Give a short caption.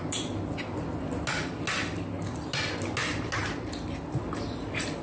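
Close-miked eating sounds: chewing of crispy-fried pork knuckle (crispy pata).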